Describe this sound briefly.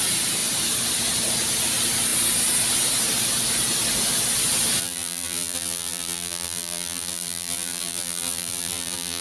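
Compressed-air gravity-feed paint spray gun hissing steadily as paint is sprayed, over a low steady hum.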